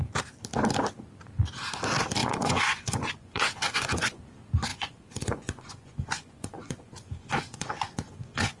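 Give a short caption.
Sheets of a thick pad of printed background paper being flipped through by hand: irregular paper rustles and flicks, some sharp and some soft.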